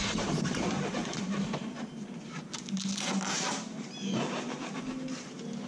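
The door of a new Magic Chef compact fridge being pulled open and pushed shut, with rustling and light knocks. The loudest rustle comes about three seconds in, as the door opens.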